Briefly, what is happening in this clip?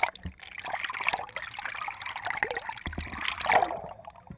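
Water sloshing and gurgling around a camera held just under the surface, in irregular splashy bursts.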